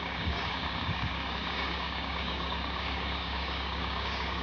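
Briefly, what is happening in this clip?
Rotary snow blower's engine running steadily as it clears the snowbound road, a low hum that slowly grows louder.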